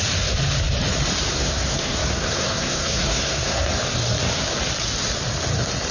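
Raw chicken sizzling on the hot wire grate of a charcoal grill, a steady hiss.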